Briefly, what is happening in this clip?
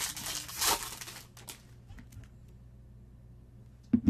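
Bowman baseball card packs being opened and cards handled: two stretches of crinkly wrapper tearing and rustling, a few sharp taps between them.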